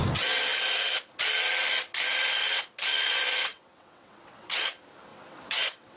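Battery-powered handheld paint sprayer spraying a coat onto a cabinet panel: four passes of hiss, each about a second long with brief gaps, then two short squirts about a second apart.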